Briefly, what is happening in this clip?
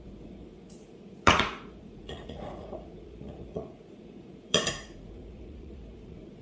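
Kitchen utensils knocking and clinking against a ceramic bowl, a jar and a wooden cutting board while paste is scooped out and mixed in: four sharp knocks.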